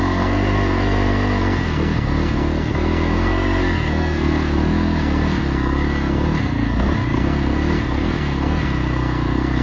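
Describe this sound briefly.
ATV engine running while riding a trail, its pitch rising and falling with the throttle, with clattering from the machine over rough ground.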